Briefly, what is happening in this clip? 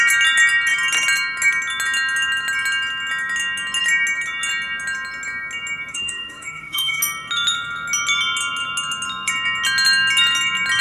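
Wind chimes ringing, many struck tones overlapping and sustaining.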